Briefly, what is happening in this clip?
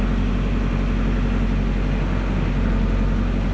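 Kubota KX121-3 excavator's diesel engine running steadily.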